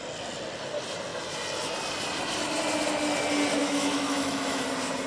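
Two 1:4-scale Pilatus PC-21 model airplanes, each powered by a Kingtech K60 model turboprop, flying past in formation: a steady turbine whine and propeller hum that grow louder toward the middle and ease off near the end, dropping slightly in pitch as they pass.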